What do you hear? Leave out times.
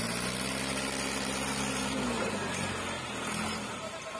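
Mahindra Arjun 605 tractor's diesel engine running loud and steady under the load of a sugarcane trolley.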